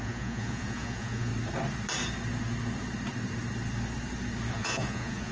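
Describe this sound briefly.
Kitchenware knocking and clinking against a bowl.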